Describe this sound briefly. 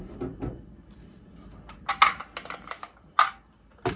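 Plastic clatter, clicks and knocks of a Zojirushi electric kettle and its power base being handled and set up, in several separate bursts.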